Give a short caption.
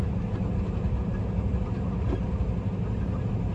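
Semi truck cruising steadily: a constant low rumble of engine and tyre noise heard from inside the cab.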